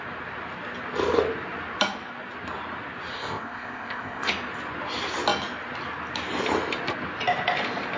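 Metal spoon clinking and scraping against a ceramic bowl and plate every second or two while noodles and rice are eaten, with mouth sounds of chewing between the clinks. A steady hiss runs underneath.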